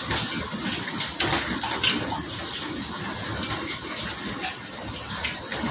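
Heavy rain falling steadily: a constant watery hiss dotted with small sharp clicks.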